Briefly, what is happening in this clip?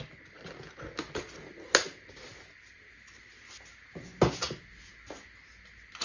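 Apple iPad Pro's cardboard box and paper wrapping being handled and opened by hand.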